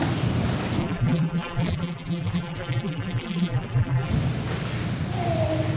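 Steady low rumbling background noise with a few soft knocks. Near the end a couple of held tones begin.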